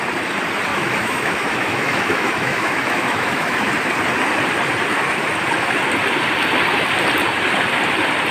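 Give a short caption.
Fast-flowing river rushing steadily.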